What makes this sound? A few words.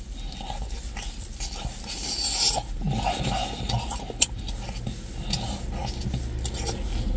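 chewing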